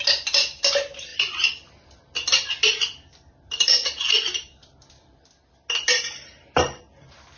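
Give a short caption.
A spoon scraping and clinking against a glass mayonnaise jar and a ceramic bowl as mayonnaise is spooned out onto a salad, a run of short clinks and scrapes.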